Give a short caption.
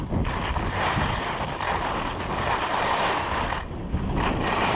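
Wind rushing over the microphone and skis scraping over packed snow during a fast downhill ski run.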